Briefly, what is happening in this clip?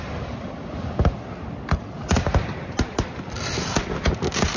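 Aerial firework shells bursting in a professional display.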